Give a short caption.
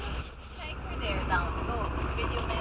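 Tour boat's engine running with a steady low drone.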